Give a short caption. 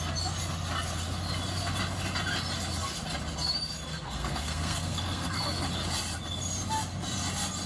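Crawler bulldozer working: its diesel engine drones steadily, its note shifting a few times as the load changes, over continuous squealing and clattering from the steel tracks.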